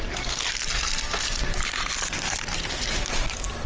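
Loud, irregular rustling and crinkling close to the microphone, with faint voices behind it.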